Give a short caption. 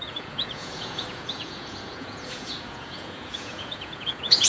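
Caged European goldfinch singing: a run of short twittering chirps.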